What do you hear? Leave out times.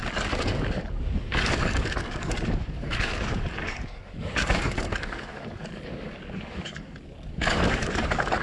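Mountain bike riding fast down a dirt forest trail: tyres rolling over the dirt, and the bike rattling and clattering over bumps, under a steady rush of wind on the microphone.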